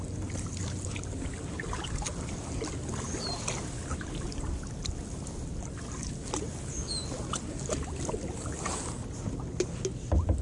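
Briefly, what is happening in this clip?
Kayak being paddled at an easy pace: the paddle dipping into the water and dripping.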